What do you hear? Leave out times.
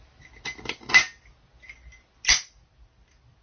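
Zippo Armor lighter, a Harley-Davidson model: the insert is slid into the case with a few scraping clicks.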